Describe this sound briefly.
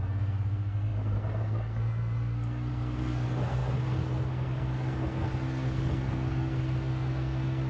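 Side-by-side UTV engine running steadily at low speed, a constant loud drone, heard from the seat of the open cab.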